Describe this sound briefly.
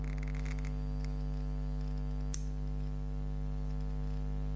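Homemade Geiger counter clicking as its tube detects radiation, with each click one count.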